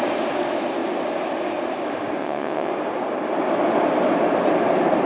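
Distant jet engine noise from a Boeing 747 rolling down the runway after landing: a steady rush that eases slightly about two seconds in, then builds again.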